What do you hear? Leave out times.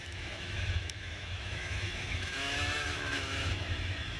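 Dirt bike engine heard from on the bike, revving up and falling back over and over as the rider accelerates, shifts and eases off.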